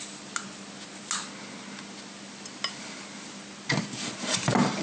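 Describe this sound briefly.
Small metal hand-tool work on a model nitro engine: a hex driver turning and scraping in screw heads, with a few sharp metallic ticks.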